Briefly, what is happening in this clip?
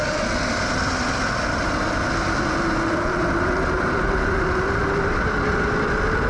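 Electric drift trike riding: its chain-driven electric motor whines, the pitch rising and falling slowly with speed, over loud wind and road noise.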